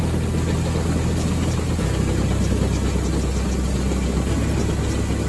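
Barley grain pouring in a steady stream into a grain auger's hopper, a dense rushing hiss over the steady running of a tractor engine.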